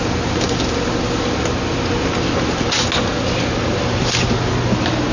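Light clicks and taps from a kitten playing among cables and plastic gadgets: two close together about two and a half seconds in and another about a second later, over a steady low hum.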